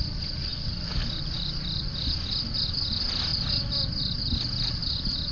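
Insects chirping in a steady high trill with a regular pulsing of about three pulses a second, over a low rumble of background noise.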